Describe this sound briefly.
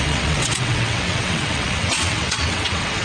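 A few sharp metal clicks and clinks, about four, as tools and parts are handled on a bare V6 cylinder head, over a steady hiss.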